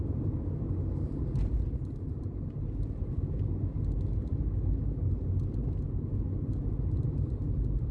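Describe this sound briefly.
Steady low rumble of a car driving along a highway, heard from inside the cabin: tyre and engine noise.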